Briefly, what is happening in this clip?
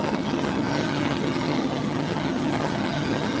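Freight train of double-stack container well cars rolling past steadily, the wheels clattering over the rails, with short high squeals from the wheels scattered throughout.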